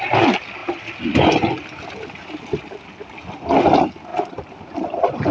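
Irregular splashing and sloshing of water and live fish as a wet net full of small fish is emptied into a plastic tub, loudest about three and a half seconds in.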